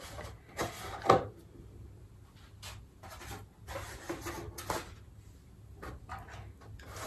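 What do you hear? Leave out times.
Handling sounds of compostable food trays being picked up and set down on a table: scattered light taps and rubs.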